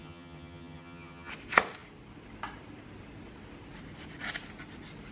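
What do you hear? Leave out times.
Kitchen knife slicing a tomato on a wooden cutting board.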